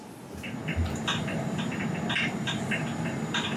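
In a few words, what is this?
stirring utensil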